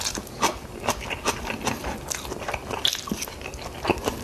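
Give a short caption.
Close-miked chewing and crunching of rice and side dishes, with many small bites and mouth clicks.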